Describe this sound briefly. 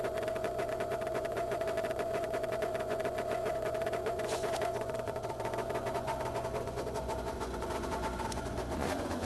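Arctic Cat ZR 600 snowmobile's two-stroke twin running loud just after a cold start.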